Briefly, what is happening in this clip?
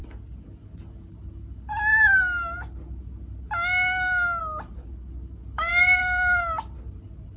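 A cat meowing again and again.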